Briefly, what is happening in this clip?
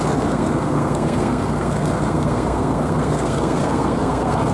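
Seawater washing and lapping against breakwater blocks, a steady wash of noise with a faint low hum beneath it and a few faint ticks.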